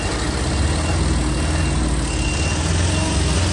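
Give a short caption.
Heavy prime-mover truck engine running under load as it hauls a low-loader trailer carrying a train car.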